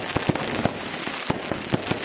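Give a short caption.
Fireworks display: a dense, continuous run of bangs and crackling from aerial shells and firecrackers.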